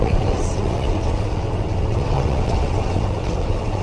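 Beneteau 423 sailboat's inboard diesel engine running steadily under way, a low even drone.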